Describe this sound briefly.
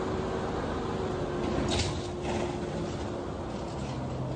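A box truck lying on its side is pulled back onto its wheels.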